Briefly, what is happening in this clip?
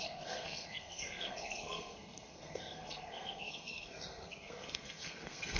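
Small birds chirping and twittering in the riverside trees, many short repeated calls throughout.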